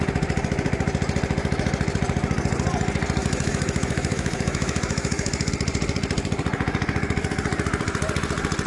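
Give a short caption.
Small petrol engine of a long-tail boat motor running steadily under way, a constant buzzing drone with no change in speed.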